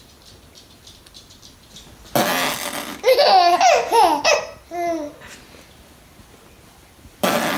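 A baby laughing in a string of short, high laughs, each set off by a brief breathy burst of noise about two and a half seconds in; another breathy burst comes near the end.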